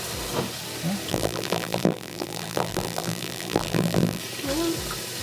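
Kitchen faucet running steadily into the sink, with a few light knocks and the scrub of a dish brush on a plastic container.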